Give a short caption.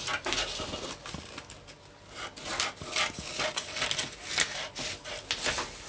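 Scissors cutting through sheets of pattern paper: a steady run of crisp snips with paper rustling.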